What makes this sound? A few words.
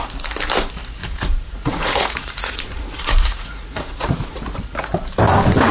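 card packs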